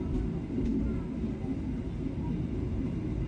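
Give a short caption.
Passenger train carriage rolling slowly, heard from its rear end.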